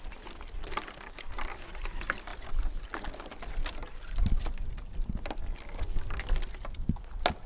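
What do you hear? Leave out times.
Footsteps and two Jindo dogs' claws clicking and tapping irregularly on wooden boardwalk planks, over a low rumble.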